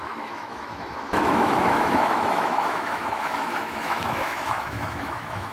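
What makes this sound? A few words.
rain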